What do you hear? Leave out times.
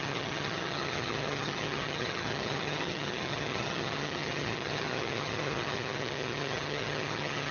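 Outrigger fishing boat's engine running steadily while the boat is underway, loud and close, with an even, rapid firing rhythm.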